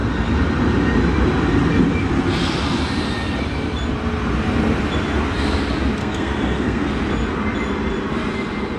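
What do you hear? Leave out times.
Rhaetian Railway Ge 4/4 I electric locomotive pulling a train into the station, growing louder as it approaches, with wheels rumbling on the rails.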